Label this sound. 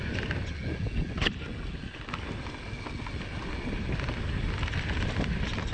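mountain bike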